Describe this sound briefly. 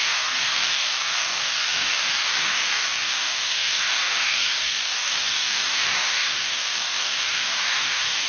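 Pressure washer spray jet blasting mud off a concrete patio.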